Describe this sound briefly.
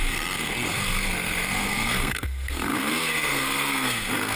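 Off-road motorcycle engine revving up and down over and over as it is ridden over rough ground.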